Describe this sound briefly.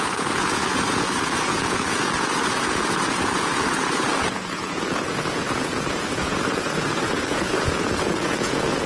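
Steady heavy rain pouring down, a dense even hiss of drops.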